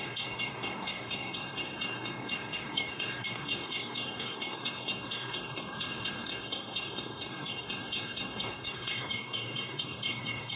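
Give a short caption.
Railroad grade-crossing warning bell ringing in rapid, even strikes.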